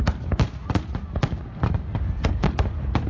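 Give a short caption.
Fireworks display.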